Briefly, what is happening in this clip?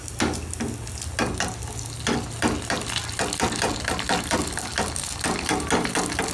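Kavum frying in hot oil in a small metal wok: the oil sizzles.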